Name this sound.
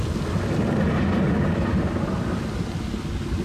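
rumble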